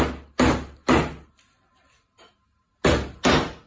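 Old, perished rubber mallet striking the oak arm bow of a chair to knock it off its spindles. Six sharp blows about half a second apart: three at the start, a pause of about a second and a half, then three more near the end.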